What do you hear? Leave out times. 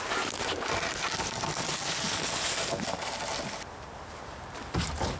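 Footsteps in rubber boots on forest-floor litter, with dry twigs snapping and crackling underfoot among rustling needles and leaves.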